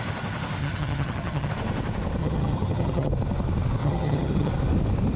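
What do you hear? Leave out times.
Boeing CH-47 Chinook tandem-rotor helicopter running: steady, heavy rotor and turbine-engine noise.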